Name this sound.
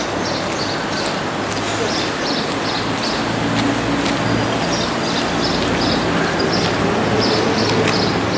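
birds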